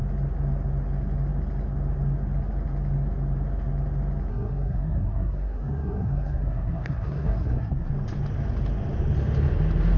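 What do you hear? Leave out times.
Highway coach's diesel engine heard from inside the cabin.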